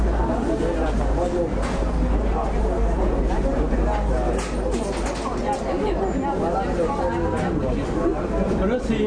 bratislava, market at zilinska street - market atmosphere VII